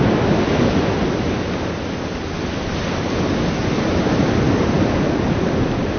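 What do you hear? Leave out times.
Small sea waves washing onto a sandy beach.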